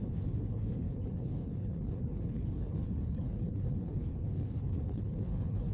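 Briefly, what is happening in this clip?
Airbus A320 cabin noise heard from a window seat over the wing: the steady rush of engines and airflow on final approach.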